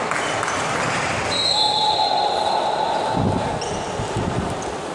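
Volleyball hall between rallies: a short, high referee's whistle about one and a half seconds in, over a background of players' voices and scattered thuds of a ball and feet on the court.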